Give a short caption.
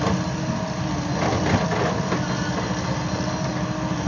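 Hyundai 140 hydraulic excavator's diesel engine running steadily with a held hum, as the machine digs and loads soil.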